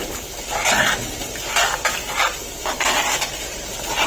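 A spoon stirring quinoa into water in a nonstick pan, making a series of soft scraping swishes against the pan, about one every half second to second.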